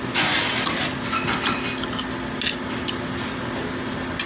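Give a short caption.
Diner ambience: a steady background hum with a few scattered clinks and knocks of dishes and cutlery at the table.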